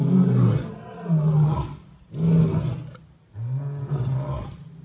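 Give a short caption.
Lionesses snarling and growling at each other in a fight, the one cornered on the stone hut calling back defensively.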